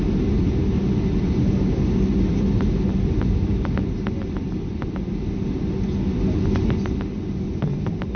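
Cabin noise of a Boeing 757-200 taxiing after landing: a steady low rumble from the idling engines and the rolling airframe, with a steady hum underneath. Scattered light clicks and rattles sound through it, several in quick succession about four and then six to eight seconds in.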